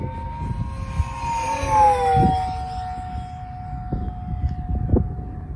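Whine of an E-flite Rare Bear RC plane's electric motor and propeller as it flies past. It grows louder and drops in pitch about one and a half seconds in as the plane passes, then holds a steadier, lower tone.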